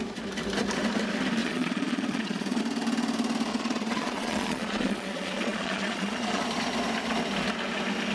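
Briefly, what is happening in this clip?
Bosch MUM 5 kitchen machine running its dicing attachment with the fine knife, cutting carrots into fine cubes: a steady motor hum with a dense rattle of carrot pieces being cut.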